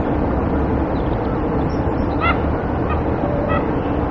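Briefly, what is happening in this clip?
Geese honking.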